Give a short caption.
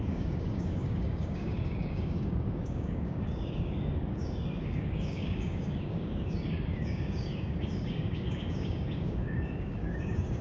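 Small woodland birds chirping: many short, high calls in quick runs, over a steady low background rumble.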